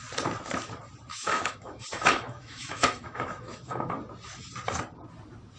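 Paper rustling in a run of short bursts as drawing-book sheets are handled and turned.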